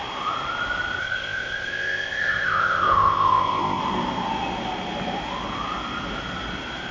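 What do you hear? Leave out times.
A faint siren wailing.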